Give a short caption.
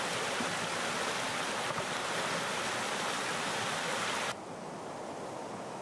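Stream rushing over stones.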